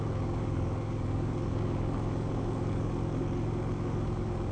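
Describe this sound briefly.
Harley-Davidson Road King's V-twin engine running steadily at highway speed.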